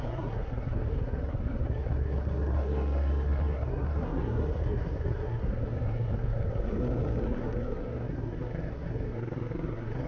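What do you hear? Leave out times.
Motorcycle engine running at low road speed.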